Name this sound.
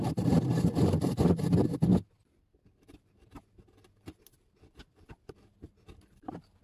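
hand saw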